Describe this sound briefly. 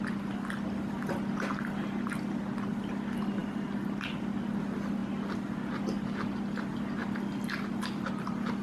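Close-up chewing and mouth sounds of someone eating squid and rice by hand, with scattered short clicks and smacks, over a steady low hum.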